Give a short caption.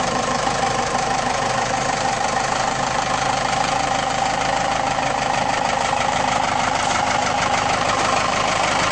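4BT Cummins four-cylinder turbodiesel in a 1948 Chevy pickup idling steadily through twin exhaust stacks.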